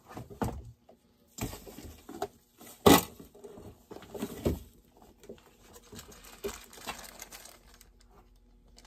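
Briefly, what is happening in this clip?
Plastic parts bag and paper packaging crinkling and being torn open by hand, in scattered bursts of rustling.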